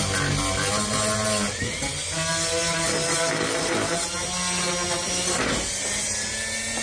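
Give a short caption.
Corded rotary motor tool with a small wire brush running against a metal license plate: a steady motor whine with scraping and a few sharp clicks.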